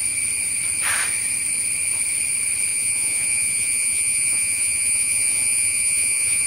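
Insects chirring steadily in the background, a high-pitched drone, with one brief soft swish about half a second in.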